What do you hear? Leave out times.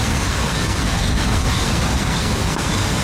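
Steady wind noise on the microphone outdoors.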